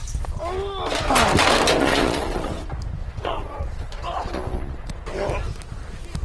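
Men grunting and crying out in a scuffle. About a second in comes a loud, clattering crash as a trash barrel is knocked over, followed by scattered grunts and thuds.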